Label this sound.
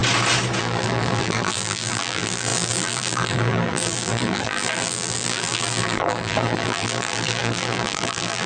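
spray paint can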